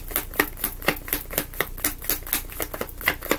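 A deck of tarot cards being shuffled by hand: a quick run of soft card-edge clicks, about eight to ten a second.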